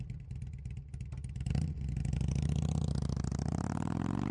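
Motorcycle engine running with a fast pulsing rumble that swells about one and a half seconds in, then revs with a steadily rising pitch near the end.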